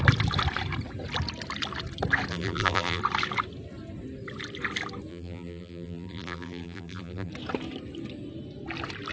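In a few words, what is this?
water splashing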